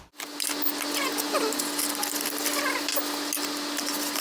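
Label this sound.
drain bolt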